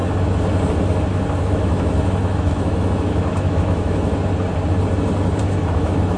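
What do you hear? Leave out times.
A Samsung front-loading washing machine and a Hoover Vision Tech tumble dryer running side by side, making a steady low machine hum with the dryer's drum turning the laundry.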